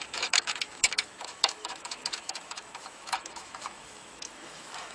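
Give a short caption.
Vintage Frister & Rossmann hand-crank sewing machine clicking and clacking as its mechanism is turned and handled.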